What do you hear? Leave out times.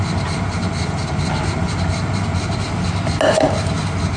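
Kitchen utensils and dishes clinking and knocking as the chopped onion, tomato and chilli for an omelette base are handled.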